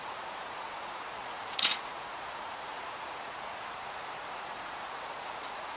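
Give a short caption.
Steady background hiss with a few light clicks of small plastic model-kit parts being handled and fitted together.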